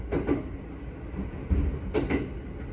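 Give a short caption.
Train running along the line, heard from inside the leading car: a steady rumble of wheels on rails.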